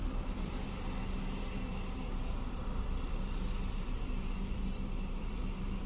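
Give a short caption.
Volvo B7RLE diesel bus engine running as the bus moves off.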